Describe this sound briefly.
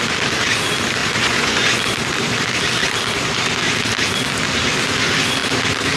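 Steady outdoor noise with frequent small crackles.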